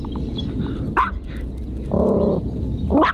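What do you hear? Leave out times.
Small Maltese bichon barking over and over in sharp, high barks, often in quick runs: aggressive barking at a larger dog.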